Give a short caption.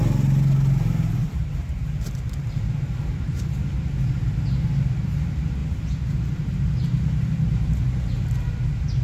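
A nearby engine runs with a low, steady hum.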